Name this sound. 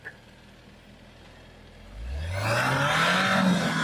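jeep engine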